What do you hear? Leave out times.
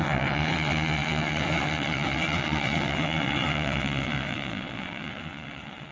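Tractor engine running steadily while pulling a combined straw mower and round baler, which adds its own machinery drone.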